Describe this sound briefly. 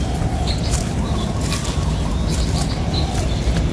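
Birds calling, with short high chirps scattered through, over a steady low rumble.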